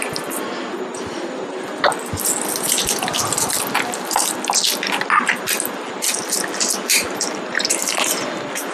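Close-up biting and chewing of an air-fried tandoori chicken drumstick: irregular crisp crunches and wet, squishy chewing, starting about one and a half seconds in.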